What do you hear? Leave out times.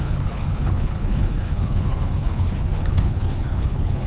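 Steady low outdoor rumble of wind on the microphone and distant motor noise from the water.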